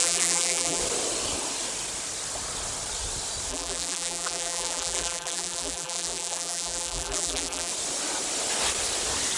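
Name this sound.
wind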